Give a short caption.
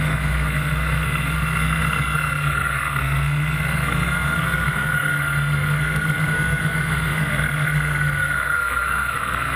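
Snowmobile engine running at speed, its whine drifting slowly up and down in pitch as the throttle changes, with a steady rush of wind and spray underneath.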